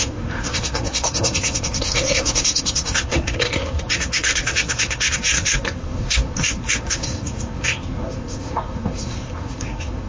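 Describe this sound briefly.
Fine 2000-grit sanding stick rubbed over a plastic model-kit truck cab part, smoothing out the scratches left by the coarser grits.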